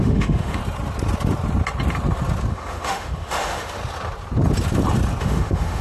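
Sonalika DI 745 III tractor's 3067 cc diesel engine running as it pulls a rear-mounted tine cultivator through the soil. The low rumble is uneven, with scattered clicks.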